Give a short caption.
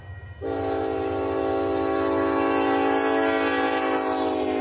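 Model diesel locomotive's sound decoder sounding its multi-chime horn.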